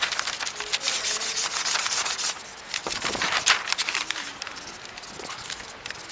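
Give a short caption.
A drawing tool scratching and rubbing across paper in quick, irregular strokes.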